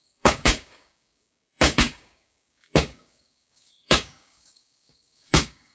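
Wooden plank knocked down repeatedly onto the packed-earth floor: five sharp wooden knocks a little over a second apart, the first two doubled.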